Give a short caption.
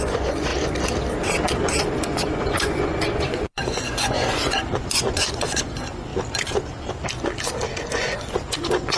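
Chopsticks clicking and scraping against a ceramic rice bowl as food is scooped from it, in many quick irregular clicks.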